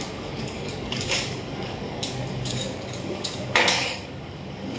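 Plastic base-ten blocks clicking and clattering as they are handled in and out of a plastic box and set on a table: several separate knocks, the loudest a little under four seconds in.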